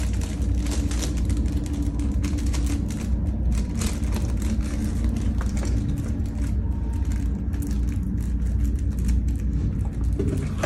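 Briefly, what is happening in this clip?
A plastic CD jewel case and its clear cellophane wrap being handled: a long, irregular run of small clicks and crinkles as the wrap is peeled and the case turned over.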